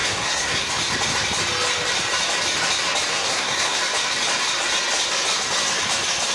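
Dense, steady metallic clatter of many steel thali plates being beaten by people along a residential lane.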